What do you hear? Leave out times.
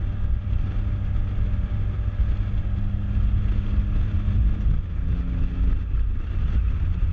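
Can-Am Spyder F3-S three-wheeled motorcycle's inline three-cylinder engine running at a steady cruise under heavy wind rush on the microphone.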